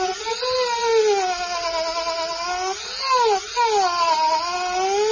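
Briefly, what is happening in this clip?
Handheld rotary tool running with a small wire wheel brush scrubbing an old wooden hammer handle to clean it; its high motor whine keeps wavering up and down in pitch, over a scratchy hiss from the brush.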